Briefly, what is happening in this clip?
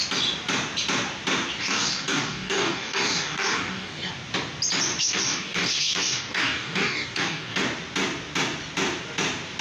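Lutino peach-faced lovebirds calling.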